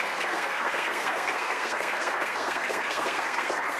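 Audience applauding, a dense, steady clapping that holds even throughout.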